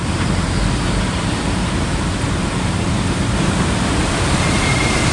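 Steady rush of water on a flooded street as a bus and motorbikes wade through the floodwater. The noise swells a little after about four seconds, and a faint thin high tone sounds near the end.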